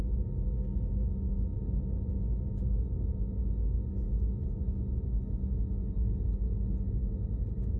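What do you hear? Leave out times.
Cabin noise of an Airbus A321neo taxiing, heard from a window seat.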